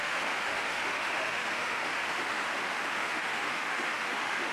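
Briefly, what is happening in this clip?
Sustained applause from a large audience of members of Congress, starting at once and holding steady.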